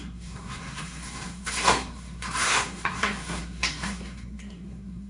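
Blood pressure cuff being wrapped around a man's upper arm: a few short rustling, scraping handling noises from about one and a half seconds in, over a steady low hum.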